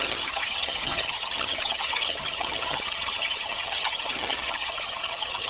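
Spring water trickling steadily out of a hole in the ground.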